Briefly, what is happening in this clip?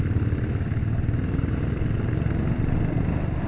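Motorcycle engine running steadily on the move, its rapid firing pulses mixed with wind rush over the rider's camera microphone.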